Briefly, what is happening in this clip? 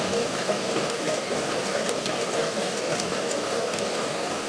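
Steady rain falling on a window and its wooden cornice.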